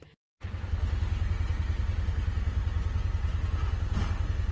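An engine running with a loud, steady, evenly pulsing low rumble. It starts and stops abruptly, with a brief clatter about four seconds in.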